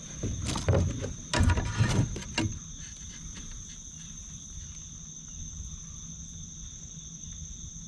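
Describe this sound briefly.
Steady high-pitched insect chorus. A few short clusters of knocks and rattles in a kayak come and go.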